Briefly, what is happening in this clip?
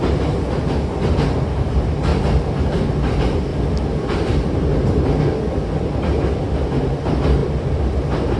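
Hankyu Imazu Line electric train running between stations, heard from inside the carriage by the doors.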